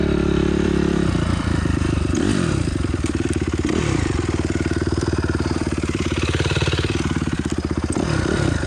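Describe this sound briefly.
2006 Honda CRF250R's four-stroke single-cylinder engine heard from on board, ridden at low speed through warm-up turns, the throttle opened and eased so the revs waver.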